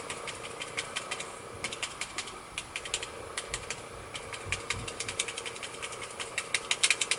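Foam spouncer pouncing paint through a stencil onto paper: rapid, faint soft taps, several a second, coming quicker and a little louder near the end.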